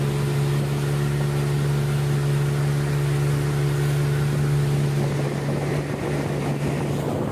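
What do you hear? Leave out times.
Small boat's motor running steadily under way.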